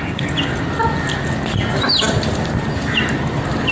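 Domestic chickens feeding: faint clucking and short high peeps from hens and a chick, with a few light taps and one louder falling call about two seconds in.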